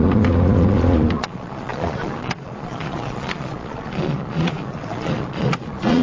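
Crab ring rope being hauled up hand over hand over the side of an aluminum boat, with sharp knocks roughly once a second over wind and water noise. A steady low hum stops about a second in.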